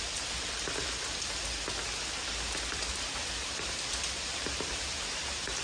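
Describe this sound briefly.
Heavy monsoon rain pouring steadily: a dense, even hiss dotted with many sharp taps of single drops striking close by, over a low rumble.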